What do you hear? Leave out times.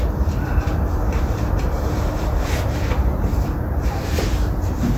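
High heels tapping on a tiled floor: a few scattered, faint heel clicks.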